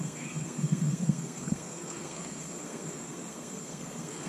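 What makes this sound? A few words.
insects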